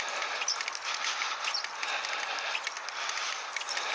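Bicycle with a dog springer attachment rolling over a wet, potholed tarmac lane: a steady hiss of tyres on the wet road, with many small metallic clinks and rattles from the bike and attachment shaking over the rough surface.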